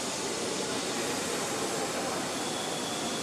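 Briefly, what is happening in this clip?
Nishi Kyushu Shinkansen Kamome (N700S) train moving slowly along the platform: a steady rumble of wheels on rail.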